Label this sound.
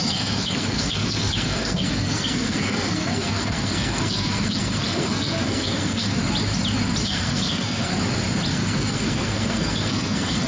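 ambient chirping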